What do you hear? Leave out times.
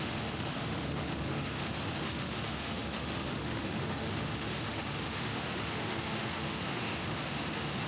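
Light aircraft's piston engine and propeller running steadily in flight, heard from inside the cabin as a loud, even drone.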